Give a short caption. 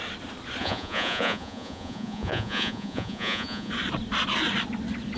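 Kitchen knife slicing rolled dough into strips on a wooden board: soft scraping cuts with a few sharp taps of the blade on the board.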